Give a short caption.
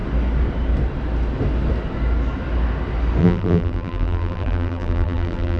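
JR East Musashino Line electric commuter train, heard from inside the car as it pulls out of a station and picks up speed: a steady, continuous running rumble from the wheels and rails.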